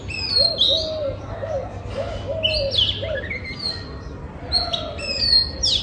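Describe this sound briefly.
Many birds chirping and calling from a leafy tree, with short high chirps overlapping throughout.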